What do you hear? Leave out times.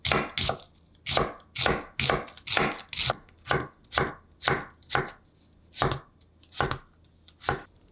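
Chef's knife slicing onion and chili peppers on a wooden cutting board.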